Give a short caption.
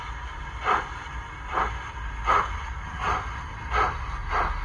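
Model Jubilee class steam locomotive's sound decoder playing steam exhaust chuffs from its onboard speaker as the engine pulls away.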